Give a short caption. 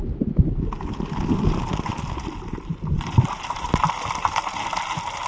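Underwater sound through an action camera: a low rumble of moving water with scattered clicks.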